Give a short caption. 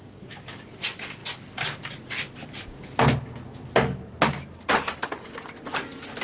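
Irregular sharp knocks, taps and scrapes from a wall air-vent grille being worked loose by hand, about a dozen hits.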